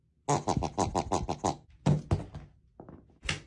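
Green rubber squeeze toy being squeezed: a run of quick pulsing squeals that fall in pitch for about a second, then one shorter squeal. A single sharp tap follows near the end.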